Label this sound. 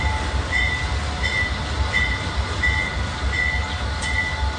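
locomotive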